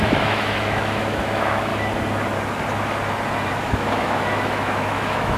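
Machinery running in a steady, low drone with a constant hum and no breaks.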